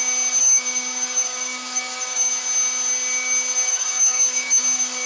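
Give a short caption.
Ryobi 18-volt cordless leaf blower running at a constant speed: a steady low motor hum under a high fan whine and rushing air.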